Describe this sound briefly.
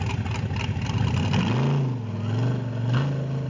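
Rock bouncer buggy's engine revving hard as it climbs, its pitch rising and falling again and again as the throttle is worked on and off.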